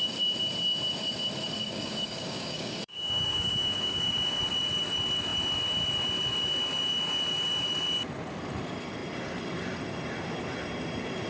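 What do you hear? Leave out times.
Metal lathe cutting a mild steel bush.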